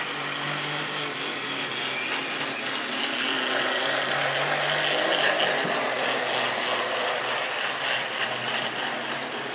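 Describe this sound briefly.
Model railway train running on the layout: the whir of a small electric locomotive motor and the rattle of freight wagon wheels over the track joints.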